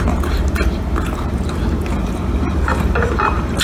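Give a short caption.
A person biting into and chewing a crispy breaded chicken drumstick: irregular crunches and wet chewing clicks, close up.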